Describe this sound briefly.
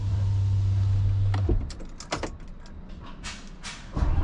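A DAF truck's diesel engine running steadily, heard from inside the cab as the truck moves slowly through a yard.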